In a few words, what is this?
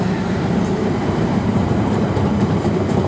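diesel locomotive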